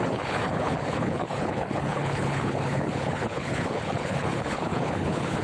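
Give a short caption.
Steady road noise and wind rushing over the microphone from a vehicle driving in highway traffic, with a low engine hum that comes and goes.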